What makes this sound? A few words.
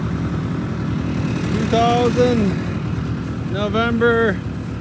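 snowmobile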